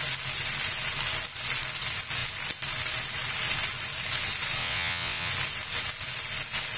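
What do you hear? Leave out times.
Lamb ribs frying in a Saladmaster electric skillet.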